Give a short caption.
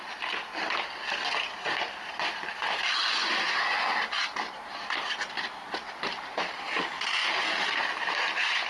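Hockey skate blades scraping and carving across outdoor ice in repeated strokes.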